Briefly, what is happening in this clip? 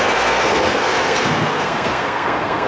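Electric multiple unit passing on the station tracks, its wheels clattering over rail joints and points with some wheel squeal.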